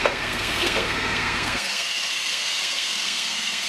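Food processor motor running as it grinds chunks of roasted vegetables, then cutting off about two seconds in, leaving a fainter hiss. The processor is not chopping the vegetables finely.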